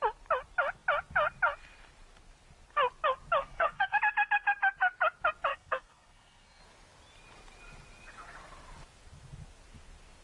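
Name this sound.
turkey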